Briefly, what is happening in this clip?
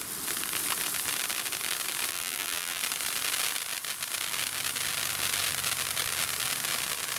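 Two Jorge JF02 category F1 firework fountains, one blue and one red, burning side by side with a steady, loud hiss of spraying sparks.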